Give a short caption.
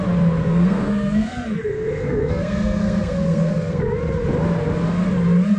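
Five-inch FPV quadcopter (iFlight Nazgul Evoque F5) with its brushless motors and propellers whining, the pitch rising and falling over and over with the throttle. Wind rush on the onboard camera's microphone runs under it.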